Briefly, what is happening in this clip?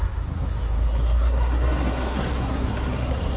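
Diesel engine of a John Deere tractor approaching along the lane, growing steadily louder.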